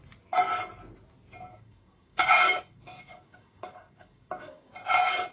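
A plastic spatula scraping sticky brown-sugar boba pearls out of a saucepan into a glass bowl: three short scrapes about two seconds apart, each making the pan ring briefly, with softer clinks between.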